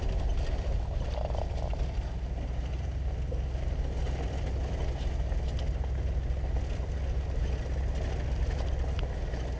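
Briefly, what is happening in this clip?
Ford Econoline camper van driving, heard from inside the cab with a window open: a steady low rumble of engine, road and wind noise.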